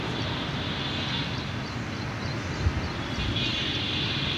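Steady background rumble and hiss, with a faint high-pitched hiss that swells near the end and a single soft low thump about three seconds in.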